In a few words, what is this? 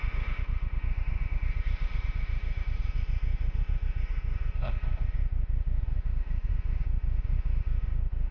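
RC car engine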